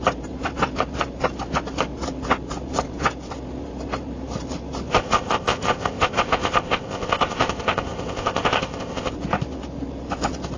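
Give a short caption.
Kitchen knife chopping on a bamboo cutting board.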